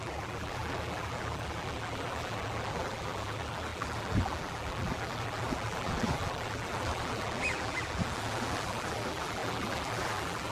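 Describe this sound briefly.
Steady wash of small waves lapping on a pebble shore.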